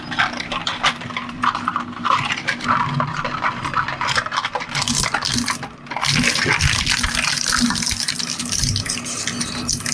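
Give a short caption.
Twin-shaft shredder's steel cutter discs running with a steady low hum while they crush plastic toy cars, with continual cracking, snapping and crunching of plastic.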